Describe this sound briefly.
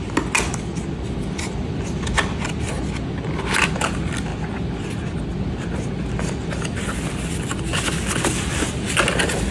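Cardboard packaging and paper wrapping being handled: scattered sharp clicks and taps with short crinkling rustles, over a steady low hum.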